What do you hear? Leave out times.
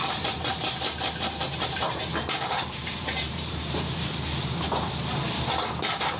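Food sizzling in a hot pan while a metal utensil scrapes and taps against it in quick, rapid strokes, typical of stir-frying such as fried rice.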